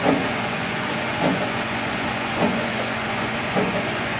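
CowBoy CB3500 compound-feed walking-foot leather sewing machine slowly stitching through two layers of 15-ounce skirting leather at its slowest servo speed. Each stitch gives a knock, four of them a little over a second apart, over a steady hum.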